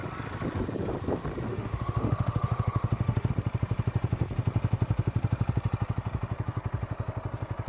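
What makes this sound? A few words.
motorcycle engine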